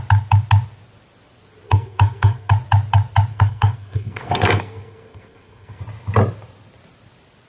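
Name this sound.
microphone tapping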